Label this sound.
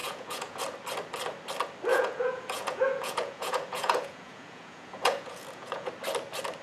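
ratchet wrench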